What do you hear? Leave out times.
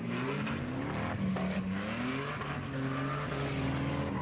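A car doing donuts: its engine revs rise and fall over and over while the tyres squeal and skid on the pavement.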